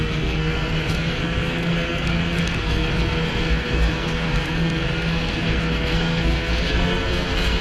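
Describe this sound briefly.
Snowmobile engine running at a steady cruising pitch, heard from the rider's helmet, with a low rumble of wind on the microphone.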